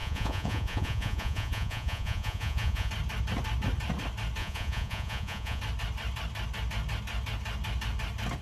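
1969 Dodge D100 pickup's engine cranking on the starter motor with a fast, even chugging rhythm without catching, then cutting off near the end. The engine is getting fuel but will not fire on a weak battery.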